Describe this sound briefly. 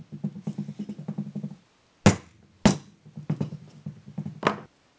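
A pricking iron being struck with a mallet to punch stitching holes through sheath leather.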